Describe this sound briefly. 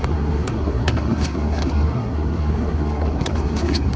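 Scattered light clicks and taps of plastic as a thin light strip is pressed into the door-panel seam with fingers and a plastic trim tool, over a steady low hum.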